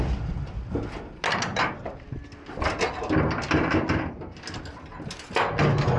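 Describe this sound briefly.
Metal gates, latch and chain banging and clanking inside an aluminium cattle trailer, with cattle moving about on the trailer floor. A run of irregular knocks and bangs.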